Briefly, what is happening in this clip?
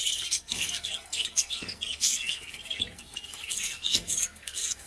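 A group of budgerigars chattering without a break: many overlapping short, high chirps and squawks, some of them from fledglings being fed by an adult.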